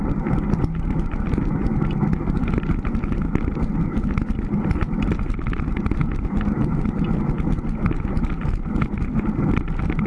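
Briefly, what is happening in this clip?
Steady low rumble and rush on the microphone of a camera riding along on a fat-bike moving over snow, with no change or break throughout.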